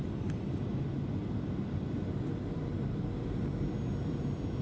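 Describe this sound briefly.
Steady cabin noise inside a Boeing 737-800 descending on approach to land: the rumble and airflow rush of its CFM56-7B26 turbofan engines, even and unbroken, with a faint thin whine above it.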